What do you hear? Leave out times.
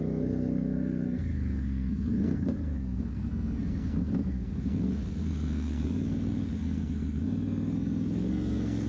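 Off-road vehicle engine running steadily under way, its pitch rising and falling several times as the throttle opens and closes.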